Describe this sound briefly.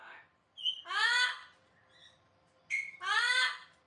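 A pet parrot calling.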